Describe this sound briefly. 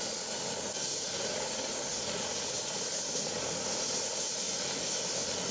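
Bell 412 twin-turbine helicopter running on the ground with its main rotor turning.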